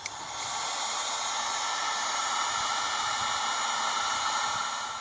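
Heat gun blowing hot air onto heat-shrink tubing over a wire connection: a steady fan hiss that builds over the first second and cuts off suddenly at the end.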